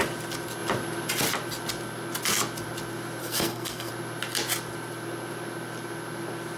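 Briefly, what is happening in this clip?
Chef's knife dicing jalapeño peppers on a plastic cutting board, with sharp knocks at an uneven pace.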